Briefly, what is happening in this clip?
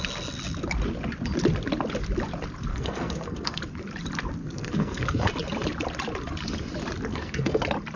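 Water lapping against a fishing kayak's hull, with small knocks and clicks of rods and reel being handled.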